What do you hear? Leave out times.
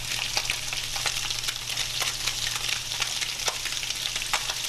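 Mangrove snapper fillets sizzling in hot coconut oil in a frying pan, a steady hiss full of small pops.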